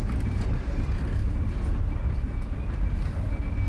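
Indian Pacific passenger train running, heard inside a sleeper car's corridor as a loud, steady low rumble. A faint, thin high tone comes in about halfway through.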